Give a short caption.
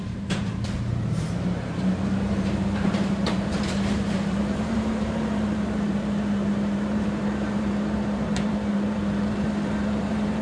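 Autocar garbage truck with a Heil Curotto-Can front loader, stopped while emptying recycling carts.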